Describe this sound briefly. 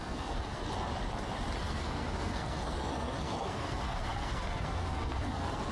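Road traffic: cars creeping past in a slow queue, their engines and tyres running steadily, with wind buffeting the microphone.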